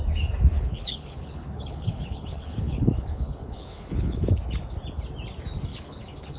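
Small birds chirping on and off in the background, with two soft rustles about two and a half and four seconds in as tarot cards are slid across one another.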